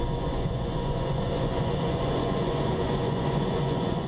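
AH-64D Apache Longbow's twin turboshaft engines and rotor running steadily on the ground, heard from inside the cockpit, with several steady whining tones over a low hum. It cuts off suddenly at the end.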